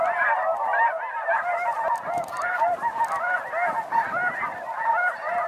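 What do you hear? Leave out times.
Snow geese calling en masse: a dense, unbroken chorus of many overlapping honks.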